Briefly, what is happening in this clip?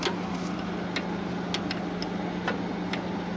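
Diesel engine idling steadily, with scattered sharp ticks and clicks over it.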